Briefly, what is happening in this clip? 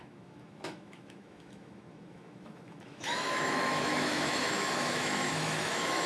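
A few sharp clicks.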